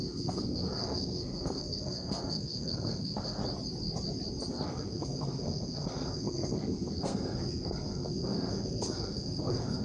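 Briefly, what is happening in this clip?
A steady chorus of night insects trilling high and continuously, pulsing in places. Under it are the footfalls and small knocks of people walking a trail.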